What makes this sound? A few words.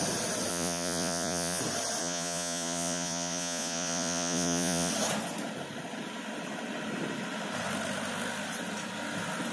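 diesel engine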